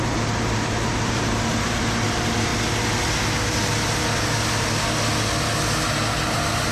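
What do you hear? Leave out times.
Heavy diesel farm machinery running steadily, a loud engine drone with a low hum.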